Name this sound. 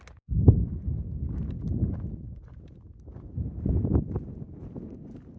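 footsteps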